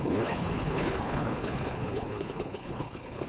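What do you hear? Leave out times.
Honda TRX250R ATV's two-stroke engine being ridden hard, revving up and down as the throttle opens and closes.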